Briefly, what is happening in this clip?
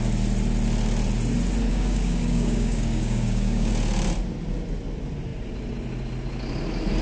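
MAZ 203 city bus under way, heard from inside: the engine runs with its pitch shifting as the bus pulls along.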